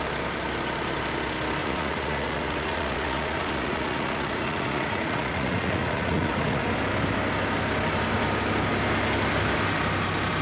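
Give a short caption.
Engines of rotary snow-removal vehicles idling with a steady hum.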